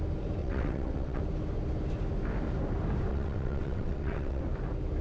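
Steady heavy rumble of wind and road noise on a camera mounted on the roof of a moving MAN truck in heavy rain, with the truck's engine drone under it. A faint swish repeats about every two seconds.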